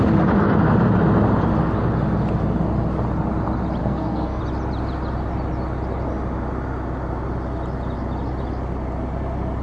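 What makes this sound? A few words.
car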